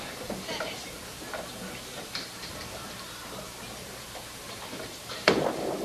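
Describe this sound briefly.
Candlepin bowling-alley ambience: a low hum of the hall with faint scattered clicks.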